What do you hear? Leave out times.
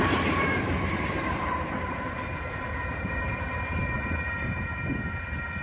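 Freight train of loaded coal hoppers rumbling past.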